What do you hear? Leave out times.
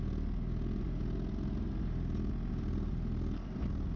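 Farm loader tractor's engine running steadily while the tractor drives along, heard close from the operator's seat.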